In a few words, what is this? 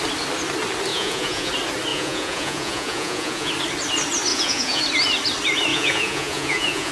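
rain and birds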